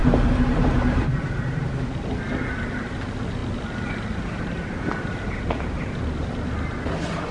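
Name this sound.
car engine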